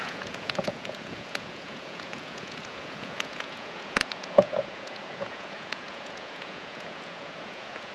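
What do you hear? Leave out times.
Wood campfire crackling: sharp pops at irregular intervals over a steady hiss.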